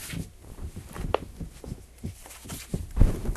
walk carpet
Walking on carpet in shoes
carpet, feet, floor, foot, footstep, footsteps, shoes, soft, step, steps, walk, walking